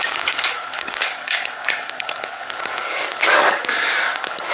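Light clicks and taps of coffee cups and a paper coffee sachet being handled and set down on a table, with a short breathy puff about three and a half seconds in.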